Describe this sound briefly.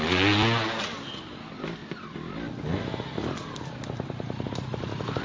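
Trials motorcycle engines running at low revs, blipped in short bursts of rising and falling revs.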